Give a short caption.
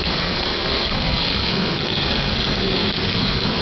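Hedgehog feeding at a dish close to the camera: a steady run of small, irregular clicks and crunches.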